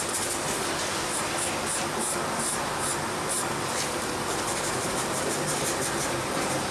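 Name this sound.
pencil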